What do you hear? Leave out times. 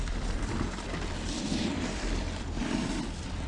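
Wind noise on the microphone over a steady low rumble, rising in several surges, while riding a moving chairlift.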